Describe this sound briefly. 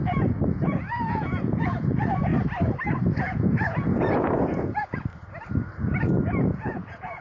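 Animal calls: many short, repeated pitched calls over a low rumble and thumps.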